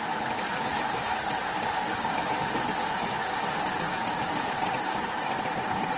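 Portable cylinder boring machine running steadily, its cutter boring out a diesel engine's cylinder to take a new sleeve: an even mechanical running noise with a thin, high whine over it.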